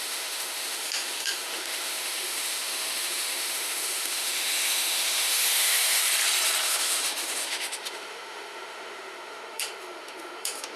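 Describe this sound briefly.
Chicken and vegetables sizzling in a stainless steel wok on an induction cooktop.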